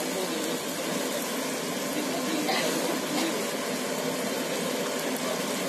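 Chicken 65 deep-frying in hot oil in a black iron kadai: a steady sizzle of bubbling oil.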